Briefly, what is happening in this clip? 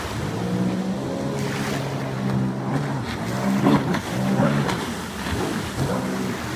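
Sea-Doo Spark 3up personal watercraft's three-cylinder engine running, its pitch rising and falling again and again as the throttle is worked through tight turns, with the rush of water spray surging over it now and then.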